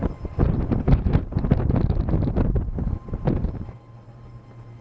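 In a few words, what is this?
drone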